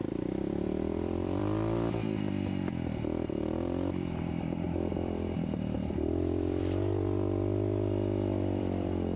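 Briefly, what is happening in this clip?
Dirt bike engine running under way, revving up and dropping back several times as the throttle is worked.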